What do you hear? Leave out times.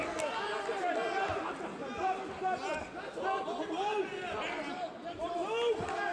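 An arena crowd of many overlapping voices shouting and calling out during a kickboxing bout.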